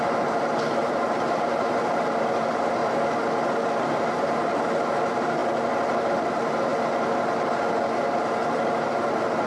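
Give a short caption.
Milling machine running steadily while a long boring bar cuts into a valve-port bowl of a Cummins 5.9 cast-iron cylinder head.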